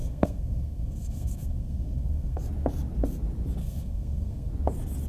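Dry-erase marker writing on a whiteboard: faint scattered taps as strokes start and stop, with a few short high squeaks of the tip across the board.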